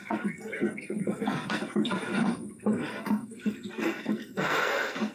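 Soft, irregular grunting from pigs mixed with knocks and clicks as newborn piglets are handled in a wooden box, with a burst of rustling about four and a half seconds in.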